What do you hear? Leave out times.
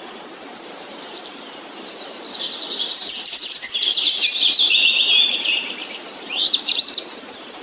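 Birdsong.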